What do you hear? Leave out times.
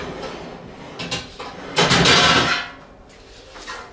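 Baked plantain chips tipped and scraped off a metal baking tray into a stainless steel bowl: continuous clattering and scraping, with a few loud clanks.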